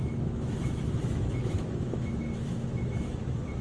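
Inside an Isuzu Erga Hybrid diesel-electric city bus under way: a steady low rumble of drivetrain and road noise, with faint short high beeps now and then.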